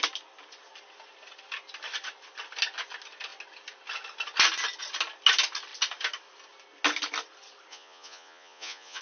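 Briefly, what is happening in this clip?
Irregular clicks, knocks and clatters of plastic casing, screws and tools as a wall-mounted split air-conditioner indoor unit is taken apart by hand, the casing being pried and lifted off its frame.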